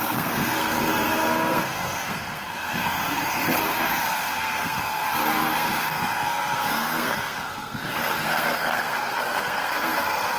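Outdoor street noise with the changing engine hum of passing motor vehicles, swelling and fading several times.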